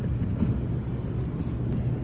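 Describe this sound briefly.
Knife cutting food on a makeshift cutting board: sharp taps of the blade striking the board, a short run of three.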